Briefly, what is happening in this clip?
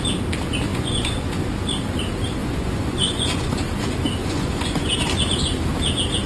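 Baby chicks (Barred Rocks and Americanas) peeping: runs of short, high-pitched peeps coming in quick clusters throughout, faint over a low steady hum.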